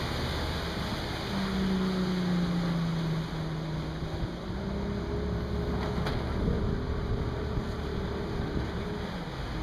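Fast river passenger speedboat under way: its engine running with a steady hum over the rush of wind and water past the hull.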